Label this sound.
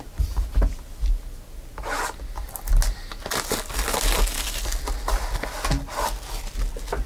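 foil wrapper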